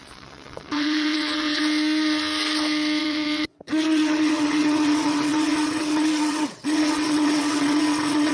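Hand-held immersion blender running in a saucepan, pureeing boiled stinging nettle leaves into a green paste. It gives a steady motor hum that starts about half a second in, cuts out for a moment a little before the middle, dips once more later on, and stops at the end.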